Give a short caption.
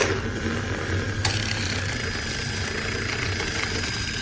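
Shilily USB-rechargeable handheld milk frother running, its small motor spinning the wire whisk in milk in a glass jar.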